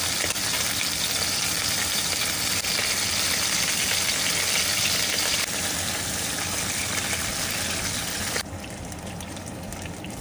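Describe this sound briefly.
Turkey neck and giblets sizzling as they fry in oil in a nonstick skillet.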